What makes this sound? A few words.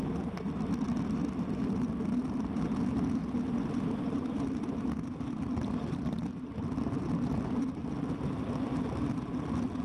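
wind noise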